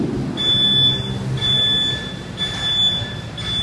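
Gym interval timer beeping a countdown: four high-pitched beeps about a second apart, each lasting most of a second, counting down to the start of the workout.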